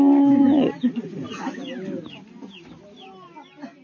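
A voice trails off about a second in, then chickens cluck faintly, with a run of short falling chirps, as the sound fades away.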